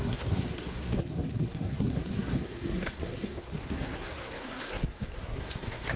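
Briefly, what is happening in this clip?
Bicycles rolling along a tarmac road: a steady rumble of tyres with rattling and clicking from the bikes.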